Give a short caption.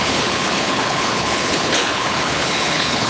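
Thermoforming machine line running: a loud, steady machine hiss with a faint held whine.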